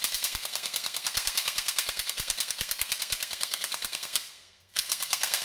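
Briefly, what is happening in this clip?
Airsoft gun firing on full auto: a rapid, continuous stream of shots in three bursts.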